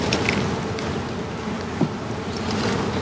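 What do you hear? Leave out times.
Honeybees buzzing steadily around the hive, with a couple of light knocks as hive boards are handled.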